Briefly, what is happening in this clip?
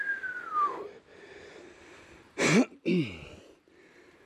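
A man whistles one long falling note of amazement.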